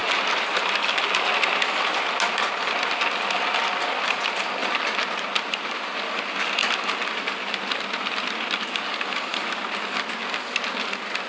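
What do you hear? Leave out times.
HO scale model freight train rolling past close by.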